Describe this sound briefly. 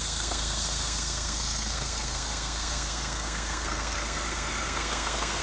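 Hyundai Terracan SUV's engine idling steadily.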